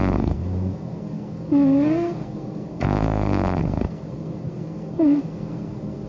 Sound effects > Animals
Cat snoring
Originally recorded to play for my vet, got told it's just old age so decided to clean it up and upload. Snoring starts off quite strong, but softens up a little as it goes on.
domestic, cat, snoring